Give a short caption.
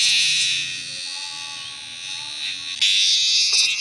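A large cicada held in the hand giving a loud, harsh buzzing call that swells and eases several times.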